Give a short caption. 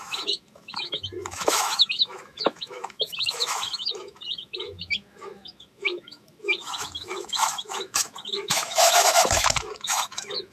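Newly hatched chicks peeping in a steady stream of short high chirps while the mother hen clucks low, with two longer drawn-out calls and, in the last part, soft evenly repeated clucks.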